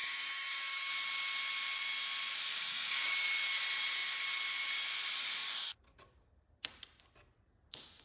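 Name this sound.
router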